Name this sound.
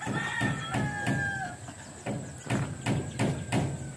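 rooster, digging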